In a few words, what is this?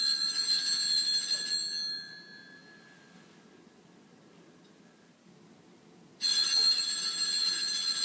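altar bell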